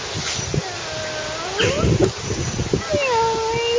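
Goat bleating: two drawn-out calls, the first rising in pitch, the second dipping and then held steady for over a second. Some low rustling and knocking between them.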